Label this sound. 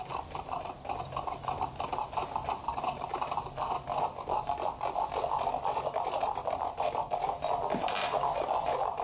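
horse hooves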